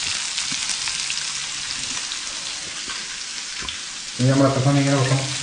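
Masala-coated sardines frying in coconut oil in a frying pan, a steady hiss of sizzling.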